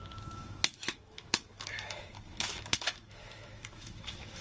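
Wood fire crackling in a stove built from steel car wheel rims: a few sharp pops, with softer rustling between them.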